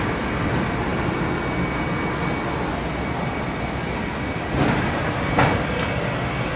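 Steady machinery hum and noise, with a faint steady high tone, broken by a few sharp knocks about four and a half to five and a half seconds in.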